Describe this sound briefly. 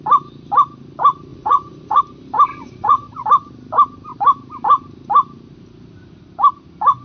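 White-breasted waterhen's 'kruak' call played as a trapping lure.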